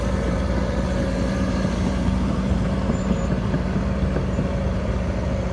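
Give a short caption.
Heavy diesel machinery engine running steadily, a constant low drone as silage is spread and compacted.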